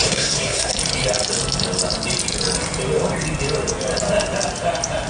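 Pan of hot frying oil crackling faintly, with scattered small pops and ticks as oil drips off fried egg rolls lifted out with tongs.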